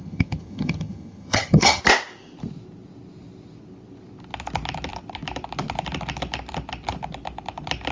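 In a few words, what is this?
mechanical keyboard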